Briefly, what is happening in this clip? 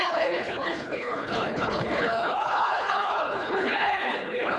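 Several people talking over one another: overlapping, indistinct chatter.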